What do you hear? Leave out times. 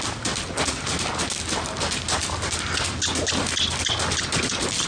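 Hooves of a shod horse striking soft arena footing at a trot and canter: a steady run of short, fairly soft beats.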